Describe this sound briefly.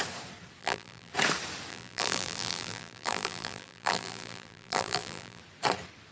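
A long-handled hoe chopping into dry, grassy soil and scraping through it, stroke after stroke.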